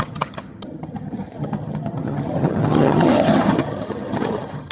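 A skateboard clacks and knocks several times in the first second as it flips and strikes the concrete. Then its wheels roll on concrete, the sound swelling to a peak around three seconds in and fading, with another knock near the end.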